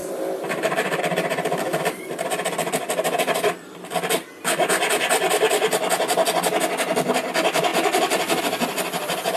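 A flat steel hand file scraping back and forth over a small wooden dowel in rapid, even strokes, shaping the wood. It pauses briefly about three and a half seconds in, then resumes.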